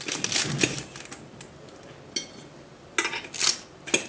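A metal fork scraping and tapping on a parchment-lined baking tray as baked buns are prised up and lifted off. The scrapes come in an irregular run for the first second or so, then a few separate scrapes and clicks.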